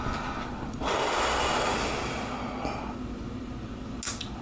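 A man's long exhale, starting about a second in and slowly fading away, then a single short click near the end.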